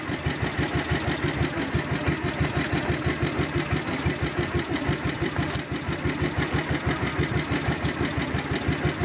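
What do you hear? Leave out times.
Engine of a wooden outrigger fishing boat running under way with a rapid, even putter.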